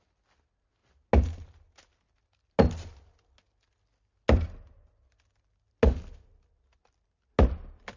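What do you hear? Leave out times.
A hollow tree trunk being chopped.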